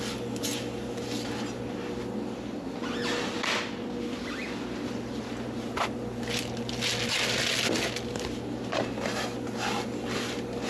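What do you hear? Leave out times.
Scattered knocks and clacks of kitchen utensils and dishes being handled and set down on a counter.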